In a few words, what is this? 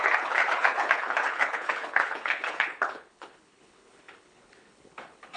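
applause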